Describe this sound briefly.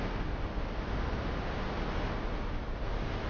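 Steady, loud rushing noise with a heavy low rumble and no clear pitch, starting abruptly and holding at an even level throughout.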